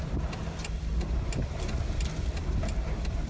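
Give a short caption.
Car engine idling, a steady low hum heard from inside the cabin, with storm waves breaking against the sea wall outside.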